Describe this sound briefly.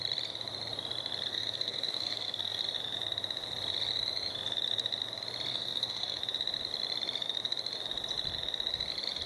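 A dense chorus of frogs calling from a spring pond.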